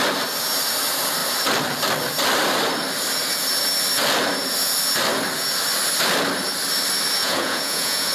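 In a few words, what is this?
jet engine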